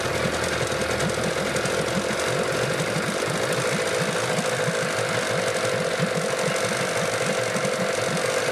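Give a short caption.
Yamaha 8 hp two-stroke outboard motor idling steadily with a rapid, even firing beat, holding its idle after a repair for a fault where it would not idle unless choked.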